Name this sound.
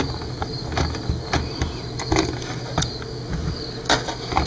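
plastic handling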